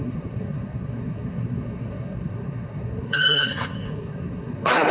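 AMG Lab Commander shot timer gives one start beep about a third of a second long, a little over three seconds in. About a second and a half later a single pistol shot cracks out, very loud, ringing on in the echo of the indoor range.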